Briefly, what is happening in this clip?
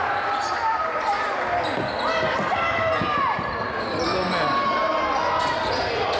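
Live game sound of a basketball game in a gymnasium: a ball bouncing on the hardwood court among many overlapping indistinct voices of players and spectators, echoing in the large hall.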